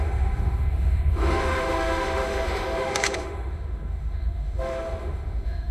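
A horn sounding a held chord of several steady tones in blasts: one ending just after the start, a long one from about a second in, and a short one near the end, over a steady low rumble, with the whole slowly fading.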